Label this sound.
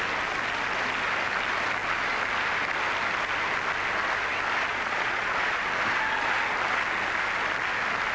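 crowd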